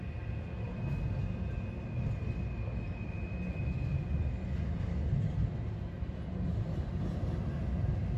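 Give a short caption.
Intermodal stack train's well cars rolling past, a steady low rumble of wheels on rail.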